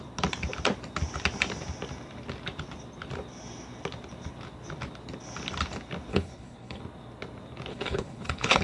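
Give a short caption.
Typing on a computer keyboard.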